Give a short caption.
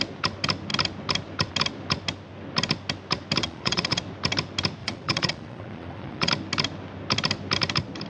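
Morse code tapped out as rapid trains of sharp clicks on a telegraph key, in irregular groups with short pauses between them.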